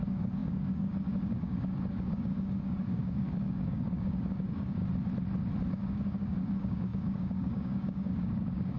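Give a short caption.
Blade 350 QX quadcopter's brushless motors and propellers whirring steadily in flight, picked up by the camera on board, with a constant hum and a rough, noisy rush.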